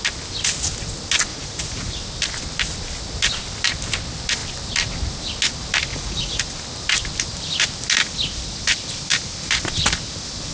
Part of my late morning walk on August 31 with my long fiberglass NFB white cane, 3 block lengths of walking around the block. It starts on a broken sidewalk mostly covered by grass, so my cane is quiet. Then I hit normal sidewalk a bit before I turn on the first of 2 brick streets. At about 03:00 you start to hear some traffic on the busier of the 2 brick streets. They're not yellow brick roads, but Atchison Kansas is known for them. Birds, crickets, daytime cicadas and my cane hitting different things like sidewalk, leaves near the edge of the sidewalk, a big square trash can, and at 04:39, the top of a low brick wall which at 04:52 I sit down on for a minute. Some sort of heavy machinery can be heard in the far distance. I get back up and continue walking. I clip the recording just before I hit a rough spot that rattles my mic. Just before that a dog is barking in the distance.
Atchison, atmosphere, barking, birds, blind, breathing, brick-road, brick-street, brick-wall, cicadas, city, crickets, dog, fiberglass, field-recording, footsteps, Kansas, leaves, light-wind, neighborhood, shoes, small-town, soundscape, summer, tennis-shoes, traffic, visually-impaired, walk, walking, white-cane